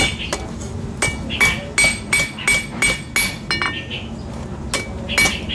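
Hand hammer striking a mild-steel wall hook on an anvil, each blow a sharp metallic clink that rings briefly. The blows come in quick runs of about three a second, with a short pause about three and a half seconds in.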